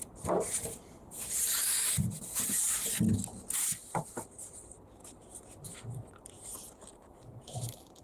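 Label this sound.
foam board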